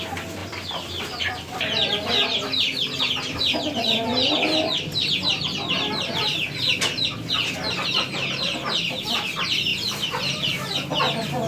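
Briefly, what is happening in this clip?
Many chicks peeping.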